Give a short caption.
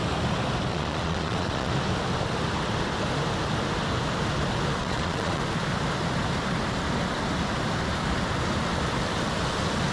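River rapids: white water rushing steadily over and between boulders.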